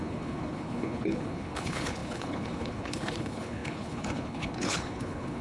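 Handling noises as baked pastries are taken from a zip-top plastic bag: faint crinkles of the plastic bag, with one short knock about a second in.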